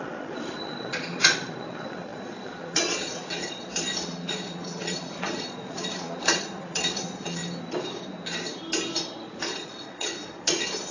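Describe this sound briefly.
Dry whole spices such as star anise, and small steel utensils, clinking and knocking against a steel kadhai as they are tipped in and roasted: a long run of sharp, irregular clinks.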